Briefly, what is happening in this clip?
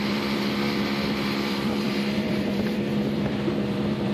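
Outboard motor running steadily at cruising speed as the boat planes across choppy water, under a constant rush of wind and water.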